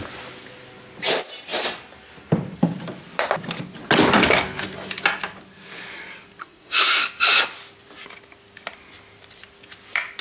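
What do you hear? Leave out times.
Hard plastic clicks, knocks and rattles as the drain pump and float unit of a condenser tumble dryer is unclipped from the dryer's base and handled. Several sharp snaps, two of them with a short high ring, come at irregular intervals.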